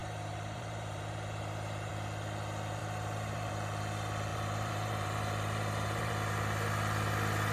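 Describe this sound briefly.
Ford 4000 SU tractor's three-cylinder engine running steadily while spreading fertilizer.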